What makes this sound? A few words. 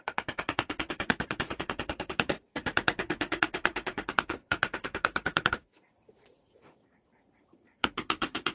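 carving chisel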